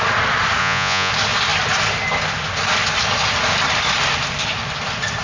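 Building demolition: debris crunching and clattering, with irregular knocks about a second apart over a steady noisy rush.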